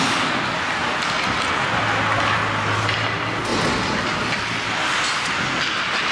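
Ice hockey play: skates scraping across the rink ice with occasional clacks of sticks and puck, over a steady low hum.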